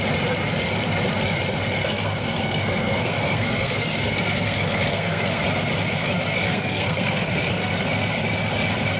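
Tractor engine idling steadily, with a thin, constant high whine over the low engine note.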